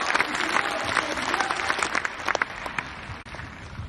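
Large audience applauding, many hands clapping together, the clapping thinning out and fading about three seconds in.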